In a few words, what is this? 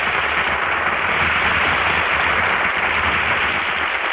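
audience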